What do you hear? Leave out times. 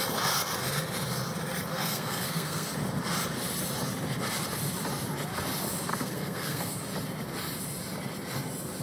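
Miniature 7¼-inch gauge steam locomotives running: a steady hiss of escaping steam with scattered clicks of wheels on the track.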